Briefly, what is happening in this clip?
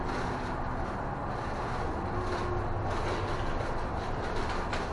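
Isuzu city bus under way, heard from inside at the front: a steady engine hum and road noise, with a few light knocks and rattles from the cabin.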